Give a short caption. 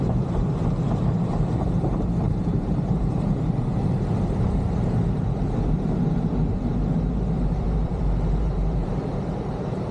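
A 6.4-litre Chrysler HEMI V8 with long-tube headers and a Corsa exhaust, running as the car is driven.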